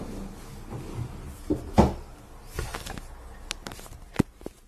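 Scattered knocks, clicks and rustling of objects being handled and moved about on a desk, with the sharpest knock about two seconds in.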